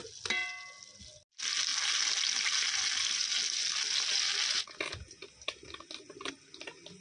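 Eggplant slices sizzling in hot oil in an aluminium wok: a loud, steady sizzle for about three seconds, then a lighter crackle with scattered pops.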